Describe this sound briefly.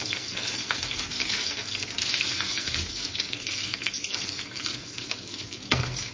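Rings of dough deep-frying in a pan of hot oil: a steady sizzle, with a few light knocks of the utensil against the pan as the cooked rings are lifted out.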